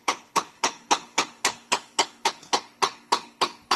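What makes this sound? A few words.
hammer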